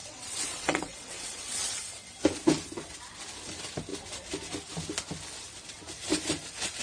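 Hot water being poured from a vacuum flask into a ceramic cup. A couple of sharp knocks about two seconds in, then scattered short clicks and knocks.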